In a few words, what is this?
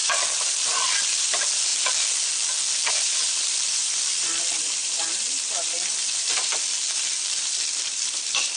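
frying meat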